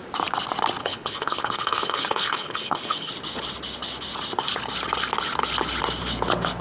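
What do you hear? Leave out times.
A wooden stir stick stirring dye stain and paint thinner in a small plastic cup, ticking rapidly against the cup's sides.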